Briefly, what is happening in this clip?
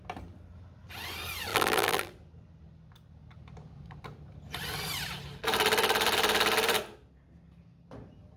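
DeWalt cordless driver running screws into a wooden planter box in two bursts.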